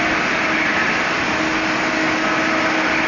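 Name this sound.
jet engine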